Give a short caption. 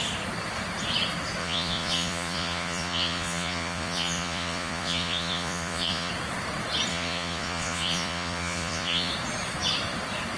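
Outdoor ambience: a steady faint hiss.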